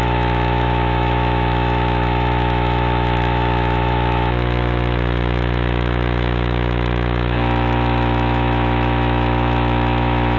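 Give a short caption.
Steady, loud electrical buzz from an analog FPV video link, made of several fixed tones.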